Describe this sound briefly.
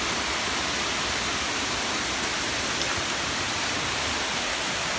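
Steady rushing of a rocky mountain stream near a waterfall.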